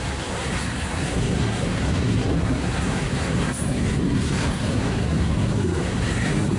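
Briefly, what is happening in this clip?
Loaded coal hopper cars of a freight train rolling past close by: a steady rumble of steel wheels on the rails.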